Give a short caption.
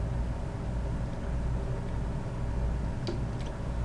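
Steady mechanical hum of a hotel-room air conditioning unit running, with a low drone and several steady tones.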